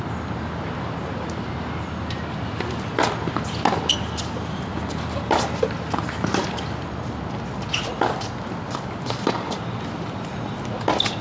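Tennis rally: a ball is hit back and forth, with sharp racket strikes and ball bounces about every second or so over a steady background hiss. The strikes begin about three seconds in.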